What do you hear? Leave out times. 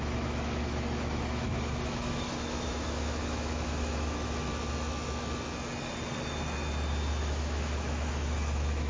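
A 2003 Lennox Merit Series 3-ton heat pump outdoor unit running in heat mode.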